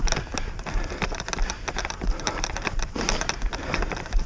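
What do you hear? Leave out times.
Wheels of a dog-drawn rig rolling fast over a rough, frosty grass track: a dense, irregular crackling and rattling that runs on without a break, over a low rumble of wind on the microphone.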